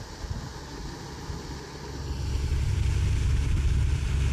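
Wind buffeting the microphone: an uneven low rumble that grows stronger about two seconds in.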